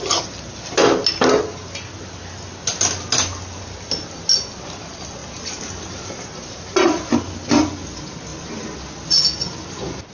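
Stainless-steel ladle clinking and knocking against the rim and sides of a steel cooking pot of chicken gravy, in scattered strikes. Near the end a metal lid is set on the pot with a ringing clink.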